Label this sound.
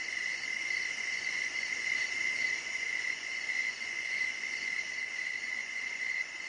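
insects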